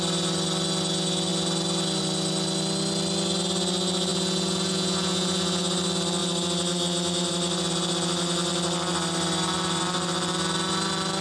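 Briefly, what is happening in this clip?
Multirotor drone's electric motors and propellers running in flight, heard close up from a camera mounted on the craft: a steady, loud hum of several stacked tones.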